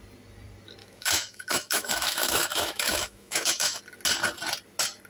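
Hand-turned pepper mill grinding black pepper in a series of about six short bursts, one longer run in the middle, starting about a second in and stopping shortly before the end.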